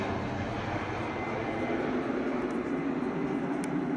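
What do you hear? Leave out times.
Airbus A319 twin jet engines at takeoff thrust during the takeoff roll and climb-out.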